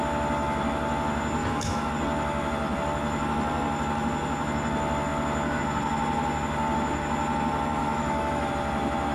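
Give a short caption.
Steady electric motor hum with several held tones, as from a stand mixer running.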